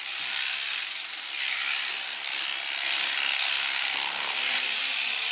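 Power shearing handpiece running and cutting through a black alpaca's fleece: a steady high hiss that swells and dips slightly as the cutter moves through the wool.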